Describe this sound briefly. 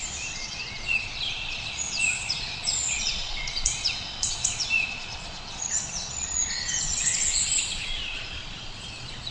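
Several songbirds singing at once in a spring woodland, with overlapping chirps, rapid trills and whistles.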